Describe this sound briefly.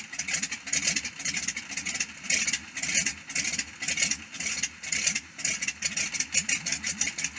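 Z-37A Čmelák's nine-cylinder Walter M-462 radial engine starting.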